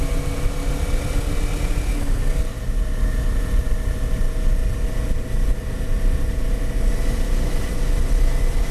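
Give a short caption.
Kawasaki Z400 parallel-twin engine running steadily under way, with heavy wind rumble on the microphone.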